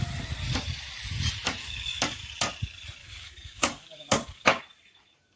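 Hammer blows on timber shuttering: about seven sharp knocks at uneven intervals. Under the first half runs a steady hiss that fades out.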